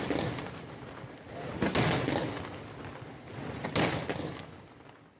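Aerial firework shells bursting: three loud booms about two seconds apart, each trailing off, with the sound fading away near the end.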